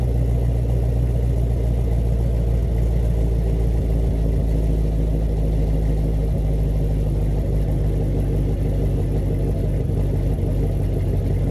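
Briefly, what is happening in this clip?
Sixth-generation Chevrolet Camaro exhaust idling steadily with a deep, even drone. The car has a Flowmaster midpipe with the secondary cats deleted and Flowmaster 10 Series mufflers exiting through the stock NPP valved tips.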